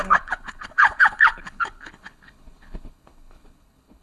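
A woman laughing hard in quick, high-pitched bursts, about five a second, that die away about two seconds in.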